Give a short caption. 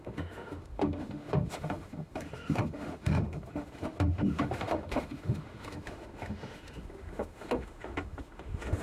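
Irregular clicks, knocks and rattles of a car door's lock actuator and its metal lock rod being worked loose by hand inside the stripped door shell.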